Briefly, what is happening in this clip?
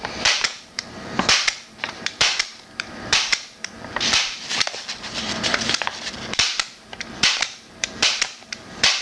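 MAX HD-50DF flat-clinch stapler, held in one hand, firing staple after staple through paper.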